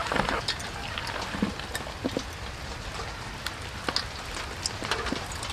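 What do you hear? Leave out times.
Raw chicken gizzards and vegetables being tossed by hand in a stainless steel bowl: wet squelching and rustling with scattered light clicks, busiest early on.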